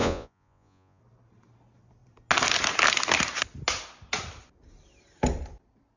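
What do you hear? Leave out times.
A string of sharp clacks and knocks.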